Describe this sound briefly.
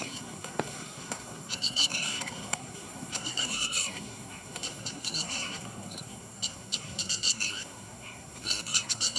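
Birds singing outdoors.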